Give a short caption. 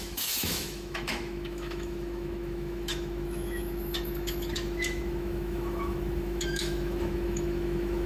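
Steady machine hum, slowly growing louder, with scattered light metallic clicks and clinks as metal mould clamps on a rack are handled.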